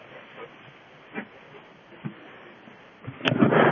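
Steady low hiss of a quiet room, with two faint taps, then a short louder burst of sound near the end.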